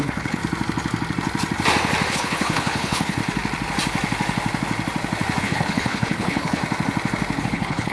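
Small engine of a rice thresher running steadily with a fast, even pulse, with the rustle and rattle of rice stalks being threshed.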